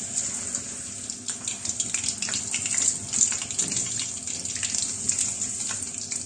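Battered, sesame-coated chicken strips deep-frying in hot oil in a karahi: a steady sizzle with many small crackles as fresh strips are lowered in.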